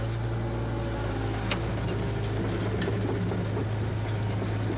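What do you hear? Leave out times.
Hitachi ZAXIS 75UR hydraulic excavator heard from inside its operator's cab: the diesel engine runs with a steady low drone while higher tones shift in pitch as the machine works.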